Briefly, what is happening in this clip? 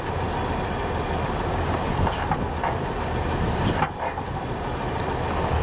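Front suspension of a 2011 Toyota 4Runner heard from underneath the truck: light knocks and clicks.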